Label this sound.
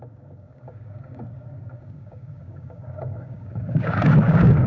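ocean waves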